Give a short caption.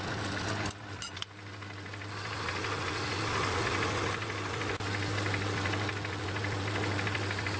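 Metal-turning lathe running, with a steady motor hum under the scraping hiss of a cutting tool taking chips off a small metal part held in the chuck. The sound breaks off and resumes abruptly several times.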